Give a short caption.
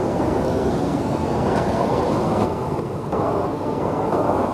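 Underwater ship noise picked up by a hydrophone.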